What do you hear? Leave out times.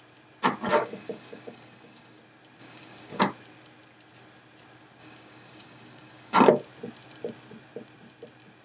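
A few sharp clicks and light metallic ticks from a screwdriver working the small screw of a compound bow's cable clamp.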